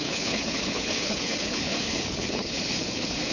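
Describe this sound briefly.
CP and CN trains running past on either side of the platform: a steady, loud rail din that holds even throughout.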